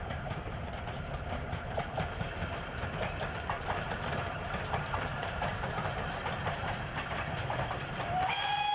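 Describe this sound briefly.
GWR 6400-class pannier tank No. 6430 working an auto train.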